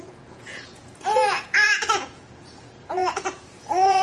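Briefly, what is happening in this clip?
Young baby cooing and giggling in a few short high-pitched bursts.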